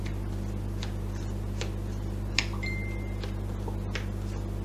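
A phone notification beep: a sharp click, then a short, steady high tone about two and a half seconds in. Under it run light, evenly spaced ticks, roughly one every three-quarters of a second, and a steady low hum.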